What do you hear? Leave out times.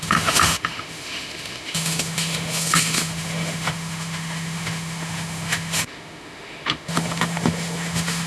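Dry-roasted dals, rice, coriander seeds and dried red chillies being scooped by hand and dropped into a plastic food-processor bowl: faint rustling of the dry grains with scattered light clicks.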